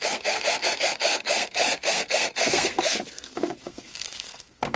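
Cordless drill boring holes in a fibreglass front spoiler, its motor whirring in rapid short pulses, about five a second, until it stops about three seconds in. A few light handling knocks follow, with a sharper knock near the end.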